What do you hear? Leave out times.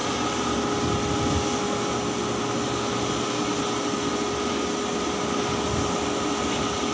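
Heavy diesel machinery running steadily: an even engine drone with a constant high whine over it.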